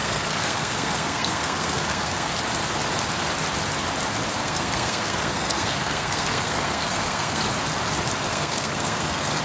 Soundscapes > Nature
Heavy heavy rain 12/27/2022
Heavy heavy rain
downpour, field-recordings, heavy-rain, raindrop, water